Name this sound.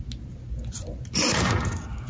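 scissors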